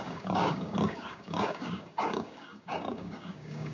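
Pigs grunting in a run of short, irregular grunts.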